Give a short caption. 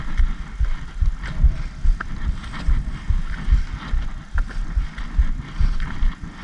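Trekking-pole tips and footsteps tapping on a tarmac lane as a hiker walks, with repeated irregular clicks over a low rumble of wind buffeting the microphone.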